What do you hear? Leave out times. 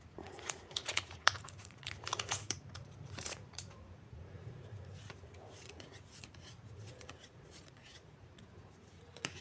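Pokémon booster pack's foil wrapper being handled and torn open by hand, crinkling and crackling in quick clusters of small clicks.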